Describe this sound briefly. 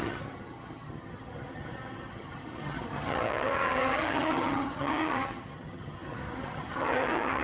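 Quadcopter's Avroto 770kv brushless motors and propellers whining on a 4S pack, the pitch rising and falling in repeated throttle surges with quieter stretches between.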